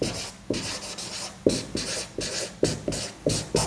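Dry-erase marker writing on a whiteboard: about ten short, irregularly spaced strokes of the marker tip on the board as letters are written.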